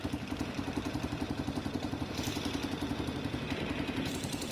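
Honda TMX155's air-cooled single-cylinder four-stroke engine idling steadily with an even, rapid pulse. It is running on a carburetor whose fault was a closed replacement air screw. A hiss comes in about halfway and again near the end.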